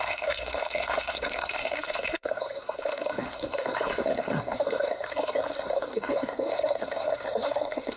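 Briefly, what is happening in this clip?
Water running and trickling steadily.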